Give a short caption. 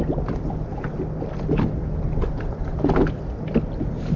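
Small waves lapping and slapping irregularly against the hull of a small boat on choppy open sea.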